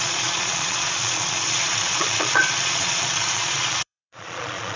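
Beef-wrapped enoki rolls frying in a little oil in a nonstick pan: a steady sizzle over a low hum, with a short clink of tongs on the pan about two and a half seconds in. The sound breaks off abruptly about four seconds in and gives way to a different steady hiss.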